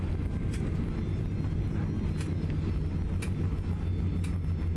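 Loud, steady low rumble inside the cabin of a Boeing 737 airliner rolling out on the runway just after landing, with sharp knocks about once a second.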